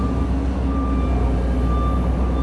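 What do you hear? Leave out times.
Komatsu PC200 hydraulic excavator's diesel engine running steadily under load as its bucket works against a steel hopper tower.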